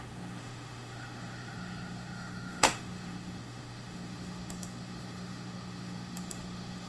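Room tone with a low steady hum, a faint high tone lasting about a second and a half, and a single sharp click about two and a half seconds in.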